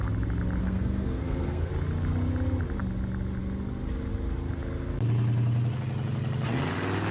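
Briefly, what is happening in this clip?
GMC 3500's 454 big-block V8 through a true dual exhaust with Cherry Bomb mufflers, revving hard under acceleration, its pitch climbing and dropping back several times.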